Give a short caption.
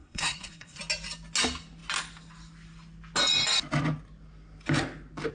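Hand tin snips cutting thin aluminium sheet: a string of about a dozen sharp, irregular metallic snips and clinks.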